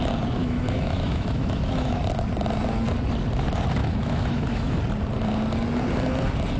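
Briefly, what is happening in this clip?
Honda Varadero 125's small V-twin engine running under way, its pitch rising and falling with the throttle through the bends, over a steady rumble of wind on the microphone.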